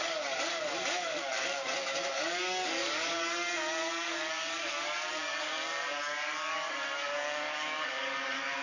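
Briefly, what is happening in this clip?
Drag-racing ATV engine at high revs.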